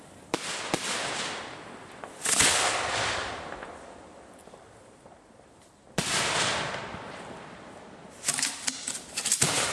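Fireworks going off close by from ground racks at the firing site: a run of sharp booms, some followed by a long fading rush of noise, with a quick cluster of reports near the end.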